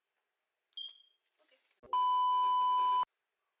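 A loud, steady, single-pitch censor bleep lasting about a second, starting about two seconds in. A brief high blip sounds about a second in.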